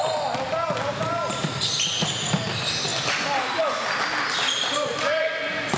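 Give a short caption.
Live sound of a basketball game in an echoing gym: the ball bouncing and hitting the court, sneakers squeaking on the hardwood, and players and spectators calling out indistinctly.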